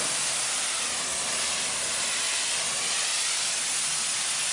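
High-pressure water jet from a 600-bar wet-blasting machine spraying against a steel tank and stripping its paint: a steady, loud hiss of the jet on the metal.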